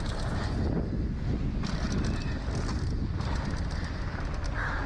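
Mountain bike riding fast down a dry dirt jump trail: knobby tyres rolling over hard-packed dirt and loose stones, with the bike rattling and clicking over the rough ground and heavy wind rushing over the microphone.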